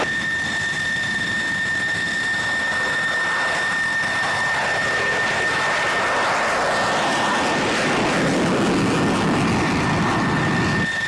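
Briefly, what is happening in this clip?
F-16 fighter jets' afterburning turbofan engines: a steady high-pitched whine, joined by the swelling roar of afterburner takeoffs, with abrupt jumps in the sound a few times.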